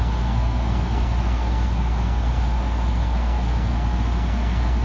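Cessna 150's four-cylinder Continental O-200 engine and propeller running steadily in cruise flight, heard from inside the cockpit as a constant low drone.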